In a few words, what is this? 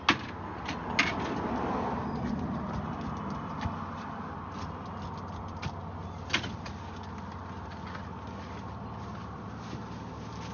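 pizza cutter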